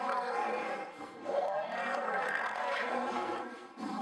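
Lions fighting: a black-maned male and a lioness roaring and snarling at each other, loud and near-continuous, with brief lulls about one and a half seconds in and again near the end.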